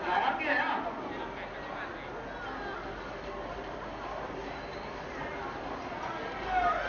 Merchants selling vegetables sound, Sony ECM-MS907, Sony Hi-MD MZ-RH1